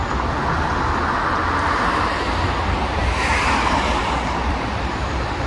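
Road traffic noise: a vehicle passing, its sound swelling in the middle and fading away over a steady low rumble.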